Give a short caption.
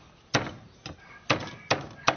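Cleaver chopping into a large fish on a thick wooden chopping block.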